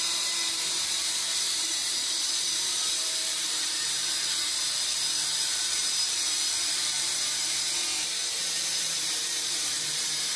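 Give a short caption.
Steady, loud machine noise with a strong hiss, holding an even level with no breaks.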